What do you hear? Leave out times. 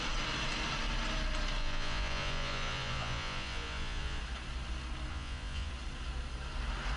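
Ursus tractor's diesel engine running steadily, heard from inside the cab, mixed with a combine harvester working close alongside.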